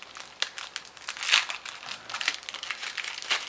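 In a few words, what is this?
foil wrapper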